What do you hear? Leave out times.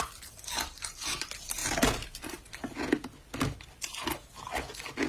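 Hard crushed ice being bitten and chewed close to the microphone: a dense run of sharp, irregular crunches and cracks, with chunks of ice clinking against a plastic container as pieces are picked out.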